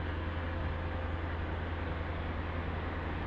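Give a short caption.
UVZ EO-5126 crawler excavator's diesel engine running steadily under load as the machine climbs onto a lowboy trailer.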